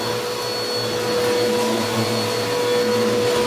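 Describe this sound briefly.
Bissell CleanView upright vacuum running steadily on dirty carpet, its motor humming under an airflow hiss.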